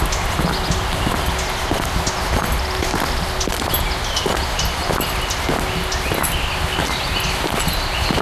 Walking on a forest road. River noise nearby.